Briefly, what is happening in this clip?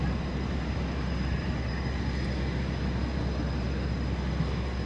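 Steady, loud outdoor background noise with a heavy low rumble, unchanging throughout, with no speech.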